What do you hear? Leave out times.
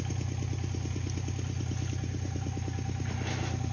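Diesel engine idling steadily.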